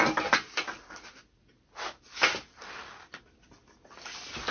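Cardboard pizza box and paper liner rustling and scraping as they are handled, in three short spells: at the start, about two seconds in, and near the end.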